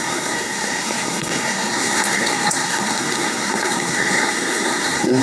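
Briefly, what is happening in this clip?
Jaggery syrup boiling in an aluminium pan, a faint, steady bubbling hiss with a few small ladle clicks; the syrup has reached the one-thread stage.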